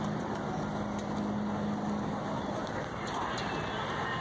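Diesel pickup truck engines idling at a drag strip starting line: a steady low drone over open-air background noise.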